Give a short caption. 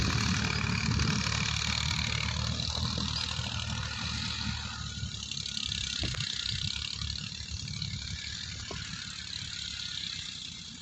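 Massey Ferguson tractors' diesel engines running steadily as they pull cultivators across a field.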